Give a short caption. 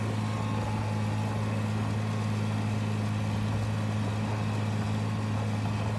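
International Harvester tractor engine running steadily under load while pulling a field cultivator through the soil, a constant low drone.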